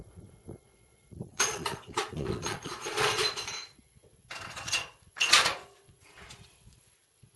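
Metallic clicks, rattles and clanks of a Barrett 99-1 single-shot bolt-action .50 caliber rifle being reloaded after a shot: the bolt worked and a fresh cartridge handled, in two clusters, about two seconds in and again about five seconds in. The echo of the preceding shot is still dying away at the very start.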